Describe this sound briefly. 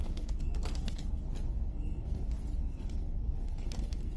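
Steady low rumble of a moving passenger train heard from inside the coach.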